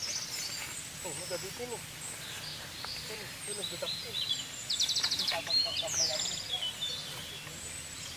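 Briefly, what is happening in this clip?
Small birds chirping on and off over a faint outdoor background.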